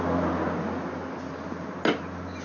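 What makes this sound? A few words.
chess piece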